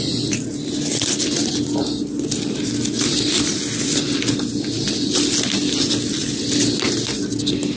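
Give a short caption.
Plastic gift ribbon rustling and crinkling faintly as it is folded and looped by hand, with a few sharp ticks.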